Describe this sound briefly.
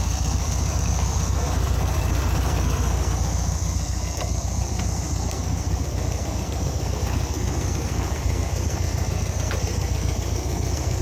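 Volkswagen Beetle's air-cooled flat-four engine idling steadily.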